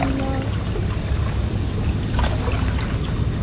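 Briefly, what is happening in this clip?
Steady low wind rumble on the microphone with water lapping at the jetty rocks.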